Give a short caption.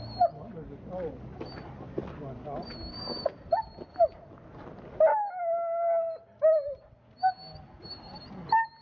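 Alaskan malamute sled dogs howling and yelping.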